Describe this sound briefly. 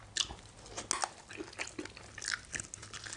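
Close-miked eating: chewing and biting on hard chicken, with fingers pulling the meat apart, heard as many short, irregular clicks and crackles.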